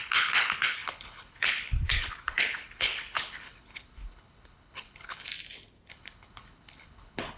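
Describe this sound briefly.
Small plastic containers being handled, snapped open and emptied onto slime: a string of sharp clicks and short rattles.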